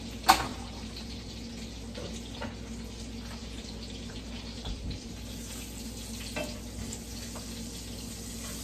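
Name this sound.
frying sausage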